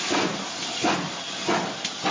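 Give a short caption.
A steam train heard from on board: steady running noise.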